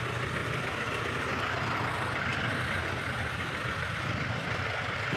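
Jeepney diesel engine running steadily at close range, with the steady hum of street traffic around it.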